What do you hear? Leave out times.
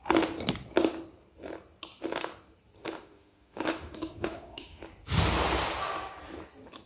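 Close-up crunching and chewing of a mouthful of dry edible clay: a string of sharp, brittle crunches between the teeth.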